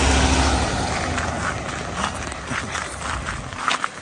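A car driving past close by, its engine and tyre rumble loudest in the first second and fading away. Footsteps on the dirt roadside follow as short scuffs in the second half.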